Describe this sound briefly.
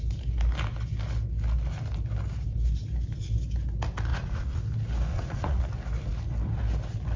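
Hands snapping and crushing pieces of reformed gym chalk, pressed-back chalk powder: irregular dry crunches and crumbling crackles as the pieces break apart into powder.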